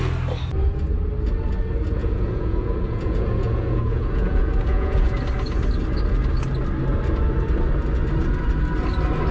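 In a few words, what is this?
electric tricycle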